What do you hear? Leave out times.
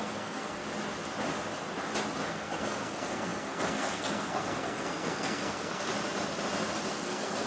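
Industrial gnocchi machine running: its electric motor gives a steady hum under a constant mechanical whirr.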